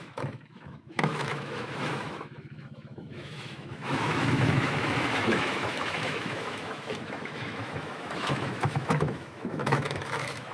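Chunks of block ice tipped out of a plastic tub onto a tuna in a styrofoam fish box, icing the fish: a loud sliding rush starting about three and a half seconds in and lasting about four seconds. Knocks of the plastic tub being handled come before and after it, over wind and sea noise.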